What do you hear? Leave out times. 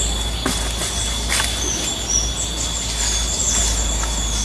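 Forest ambience: a steady high insect drone with warbling bird chirps over it, and a few sharp crackles of steps on dry leaves.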